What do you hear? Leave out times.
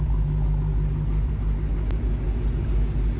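Dodge Charger R/T's 5.7-litre Hemi V8 idling at the exhaust tip.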